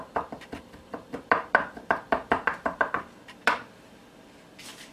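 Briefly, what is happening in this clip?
Chef's knife chopping garlic on a wooden cutting board.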